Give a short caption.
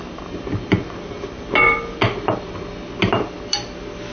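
Glass bowls knocking and clinking as flour is tipped from a glass mixing bowl into a stand mixer's glass bowl: a dozen or so scattered knocks, a few of them ringing briefly.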